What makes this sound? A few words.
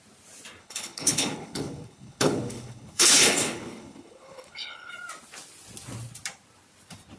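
puppy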